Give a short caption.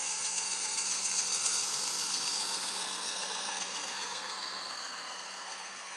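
Sound decoder of a Cavalex OO-gauge Class 56 model locomotive playing Class 56 diesel engine sound through its onboard speaker, together with the running noise of the model and its wagons on the track.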